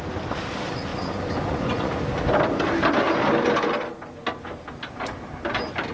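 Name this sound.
wind and wake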